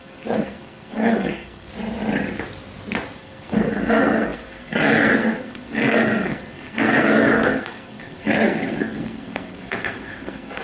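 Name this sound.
dog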